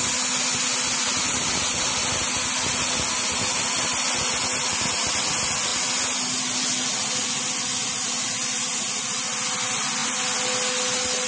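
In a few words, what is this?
CNC mill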